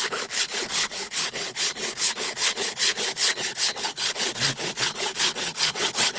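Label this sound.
hand saw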